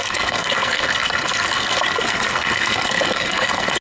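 A small stream running over rocks: a steady rush and splash of flowing water that starts suddenly.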